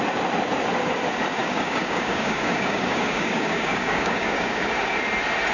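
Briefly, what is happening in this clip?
R68 New York City subway train running through the station on the express track.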